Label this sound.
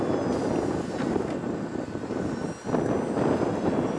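model jet engine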